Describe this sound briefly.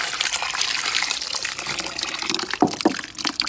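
Tap water running into a bowl as fermented black beans are rinsed by hand. Later comes a Chinese cleaver chopping ginger on a wooden board: a few separate knocks.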